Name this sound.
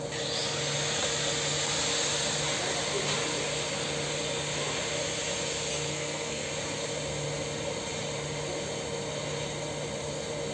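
machinery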